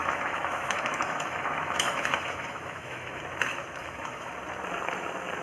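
Sugar syrup boiling hard on high flame in an open kadhai full of paneer pieces, with a steady bubbling. Twice, about 2 s and 3.5 s in, a plastic spatula lightly knocks against the pan as the pieces are stirred.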